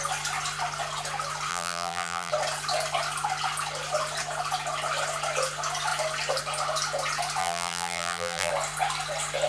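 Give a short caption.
Aquarium water bubbling and trickling steadily, with a constant low hum underneath.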